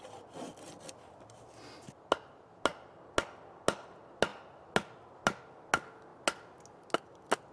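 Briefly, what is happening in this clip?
Wood being worked by hand.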